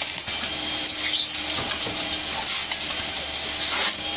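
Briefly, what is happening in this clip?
Truck-mounted concrete mixer pump running: its paddles churning wet concrete in the mixing drum over a steady machine drone, with frequent sharp knocks and clatter.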